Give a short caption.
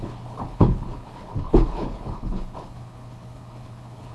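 A boxer puppy playing and moving about on a carpeted floor: irregular soft thuds and bumps.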